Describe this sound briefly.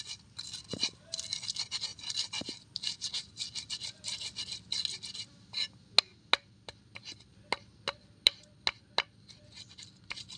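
Stone pestle grinding chillies and palm sugar in an unglazed earthenware mortar (Indonesian cobek and ulekan): rapid scraping and rubbing strokes of stone on clay.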